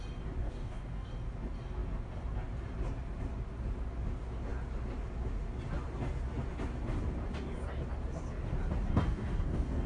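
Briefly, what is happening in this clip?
Fujikyu 6000-series electric train, a converted JR 205-series unit, running along the line.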